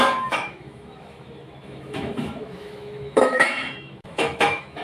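Stainless-steel kitchen dishes clanking on a counter: a sharp metallic knock with ringing at the start, then a cluster of knocks and clinks about three and a half seconds in and two more just after four seconds.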